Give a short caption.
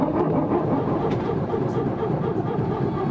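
Airbus airliner's hydraulic Power Transfer Unit (PTU) making its 'barking dog' noise: a loud, steady run of rapid barks. The PTU runs when the hydraulic pressure in one system drops below a set level, and the noise is not a sign of an engine problem.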